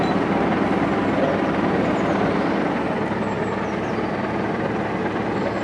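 Heavy military wheel loader's diesel engine running steadily.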